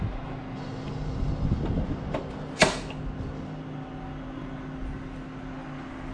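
Gas stove burner flame running steadily under tomatoes and a brinjal fire-roasting on a wire mesh, with one sharp click about two and a half seconds in.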